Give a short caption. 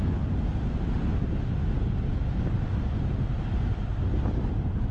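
Wind buffeting the microphone of a camera on a bicycle speeding downhill: a steady rush of wind noise, heaviest in the bass.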